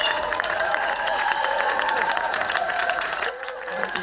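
Audience clapping and cheering, with voices calling out over the applause. Near the end a short, loud steady tone cuts in for about half a second.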